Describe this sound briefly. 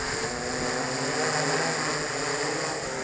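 Quadcopter drone's rotors buzzing, their pitch wavering up and down constantly.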